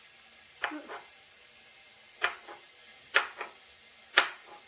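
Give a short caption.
Kitchen knife chopping spring onions on a plastic cutting board.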